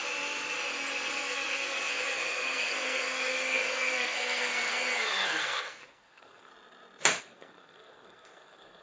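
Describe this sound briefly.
Drel CON-EAS-1301 3.6 V cordless screwdriver running as it drives a long screw into pine.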